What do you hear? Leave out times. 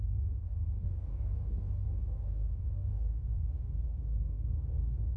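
An OBS GM full-size pickup's engine and exhaust, heard from inside the cab while driving: a steady, loud low rumble.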